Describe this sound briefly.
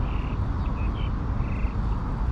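Frogs calling in short, high chirps, about a dozen at irregular intervals, over a steady low rumble.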